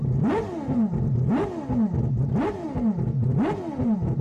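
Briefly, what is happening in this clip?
Mazda 787B's four-rotor R26B Wankel rotary engine running and being blipped by hand.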